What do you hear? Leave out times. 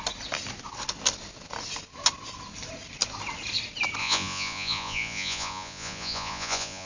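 Thin bamboo sticks clicking and tapping against each other as they are handled and bound with a plastic strip, in scattered short clicks.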